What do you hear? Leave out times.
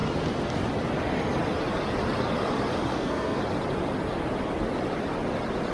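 Steady rushing noise of sea surf on a beach, mixed with wind on the microphone.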